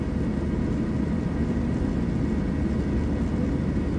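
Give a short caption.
Cabin noise of a Boeing 737 jet airliner heard from a passenger seat: a steady, unchanging drone of engines and airflow, with faint steady tones in it.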